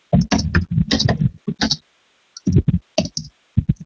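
Irregular clicks and taps in short runs, coming in three bursts.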